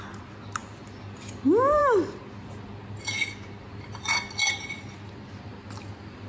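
Metal fork clinking against a ceramic plate a few times during eating. About one and a half seconds in, there is one short call that rises and then falls in pitch, the loudest sound here.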